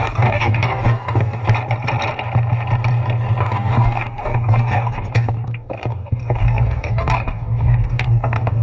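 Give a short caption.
Bicycle riding, heard through a handlebar-mounted camera.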